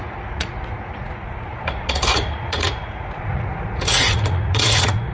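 A hand wrench tightening the bolts of a steel mast bracket clamped around a metal antenna mast pipe: a scattered series of sharp metallic clicks and scrapes, longer and louder from about four seconds in.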